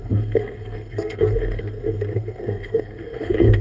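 Water slapping and splashing against a boat's hull in choppy water, over a steady low rumble.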